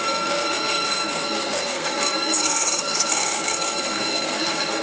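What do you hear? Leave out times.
Wood lathe running with a steady whine while a hand-held turning tool cuts a large spinning wood blank.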